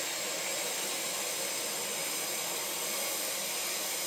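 Oxy-acetylene cutting torch running with the cutting-oxygen jet on, a steady hiss as it washes a weld off a steel plate.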